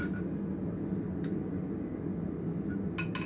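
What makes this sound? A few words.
hammer on anvil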